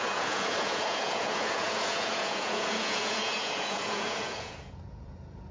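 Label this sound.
freight train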